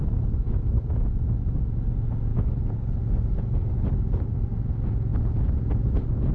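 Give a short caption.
Wind rumbling steadily on a rear-mounted action camera's microphone while riding, over the Honda Africa Twin's parallel-twin engine running at a steady cruise, with scattered small clicks.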